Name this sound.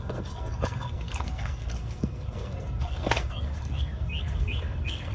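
dog chewing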